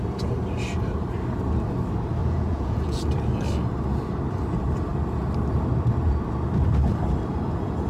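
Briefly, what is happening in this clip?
Steady engine hum and tyre noise inside the cabin of a moving car.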